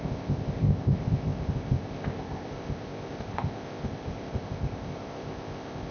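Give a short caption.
Low rumbling wind buffeting the camera microphone, rising and falling in gusts, with two short sharp clicks late on.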